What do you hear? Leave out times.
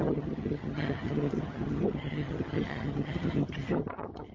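Strong wind buffeting the phone's microphone.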